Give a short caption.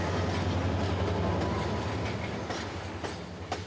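Orient Express passenger carriages rolling slowly past at close range.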